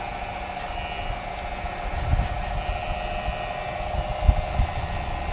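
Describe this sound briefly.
Cordless hair clipper running with a steady hum, cut over a comb to blend out a step line in the hair at the back of the head.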